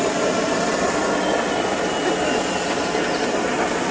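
Butane blowtorch on a gas canister running with a steady rushing hiss, singeing the last feathers off a plucked duck carcass.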